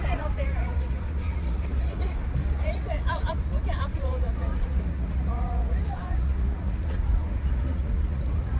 Chiang Kai-shek Memorial Hall, Taipei - Tourists
Square entrance, Sony PCM D50+ Soundman OKM II